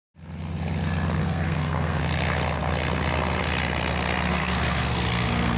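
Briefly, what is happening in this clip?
The propeller of the e-Genius battery-electric aircraft, driven by its electric motor, running steadily during takeoff.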